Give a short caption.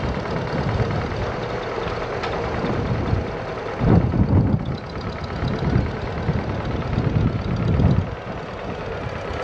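Farmall Super C tractor's four-cylinder engine running under varying load while it drags a rear blade through loose dirt, the low sound of the engine swelling and easing as it pulls.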